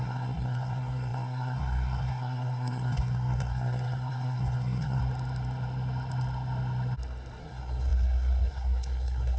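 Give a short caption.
Underwater sound heard through a camera housing at depth: a steady low rumble with faint steady hums that shift a little now and then, and sparse faint clicks.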